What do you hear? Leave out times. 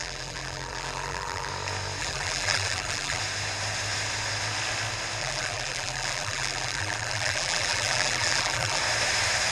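Wind rushing over a helmet-mounted camera on a moving motorcycle, with the engine's low hum running underneath.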